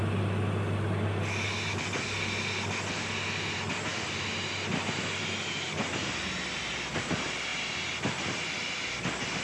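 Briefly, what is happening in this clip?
Borewell drilling rig running hard with a steady hiss of compressed air and repeated irregular knocks, as the crew works to free a drill bit stuck in the bore.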